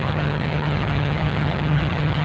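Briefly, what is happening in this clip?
Steady rushing of water flowing along a shallow ditch.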